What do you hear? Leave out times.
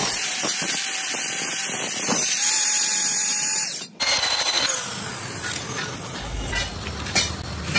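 Heavy electric hand drill boring through a steel plate on a truck chassis rail. Its motor whine wavers in pitch as the bit bites, in several runs with brief stops between.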